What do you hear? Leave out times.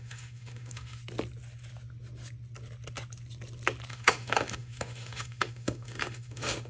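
Hardened, dried-out powder reform blocks crunching and crumbling as they are squeezed by hand and cut with a scraper. Irregular dry crunches and crackles come in clusters. A steady low hum runs underneath.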